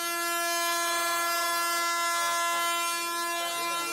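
Railway locomotive horn sounding one long, steady, loud blast at a single pitch.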